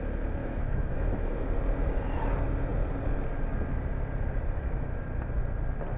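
Motorcycle on the move: engine running under loud, steady wind rush on the microphone.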